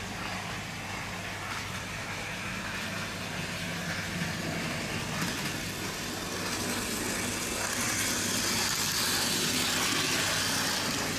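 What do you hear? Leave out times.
Small OO gauge Bachmann Wickham Type 27 trolley model running on the track, its micro motor and wheels hissing as it passes close by.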